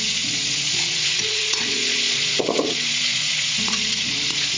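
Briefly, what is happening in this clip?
Oil and food sizzling hard in a hot wok during a stir-fry of beef, onion and garlic scapes. A metal wok spatula scrapes and clacks against the pan now and then.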